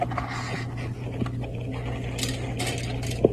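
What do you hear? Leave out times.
Hands pressing and rolling biscuit-dough-wrapped hot dogs in dry panko breadcrumbs in a shallow pan: irregular crunching and scraping.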